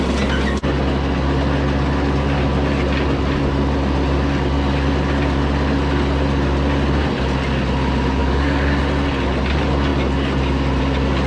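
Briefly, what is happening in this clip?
Yanmar compact tractor's diesel engine running steadily under load while pulling a hay rake.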